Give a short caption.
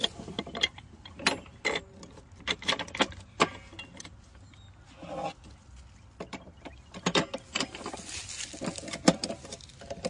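Metal clicks and clanks of a pipe wrench and a hydraulic floor jack being set against a steel T-post and the jack being pumped, many short irregular knocks.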